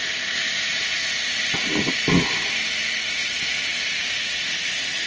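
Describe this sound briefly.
Canon FTb's mechanical self-timer running its cycle, a steady high hiss of a whir.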